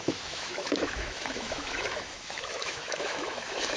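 Shallow sea water lapping and sloshing faintly, with a couple of small splashes or knocks in the first second.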